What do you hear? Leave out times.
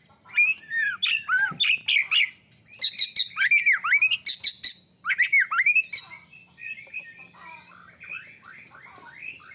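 White-rumped shama (murai batu) singing vigorously: quick, varied phrases of loud whistles that sweep up and down in pitch, mixed with short sharp notes, with brief pauses between phrases.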